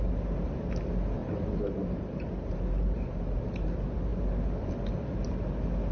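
A steady low rumble with scattered small clicks and smacks, the mouth and finger sounds of people eating fries at a table.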